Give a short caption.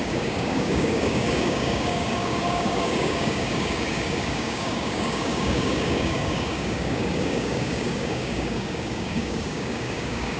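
EMU3000 electric multiple unit accelerating out of an underground station platform: wheels running on the rails and the electric traction motors whining, one tone rising in pitch as the train picks up speed.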